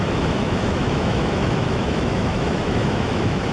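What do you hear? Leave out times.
A large, high waterfall in heavy flow.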